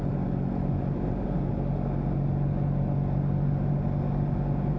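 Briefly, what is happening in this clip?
Fiat 126p's rear-mounted two-cylinder engine running under way, heard from inside the cabin with road noise.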